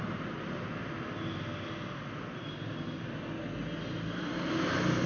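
Steady rumble of a passing vehicle that starts abruptly just after the beginning, grows louder toward the end and then begins to ease off.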